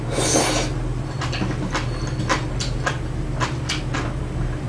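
Close-miked eating: a short slurp as a mouthful of bean sprouts in spicy sauce goes in, then soft, irregular wet chewing clicks, a few a second, with the mouth closed.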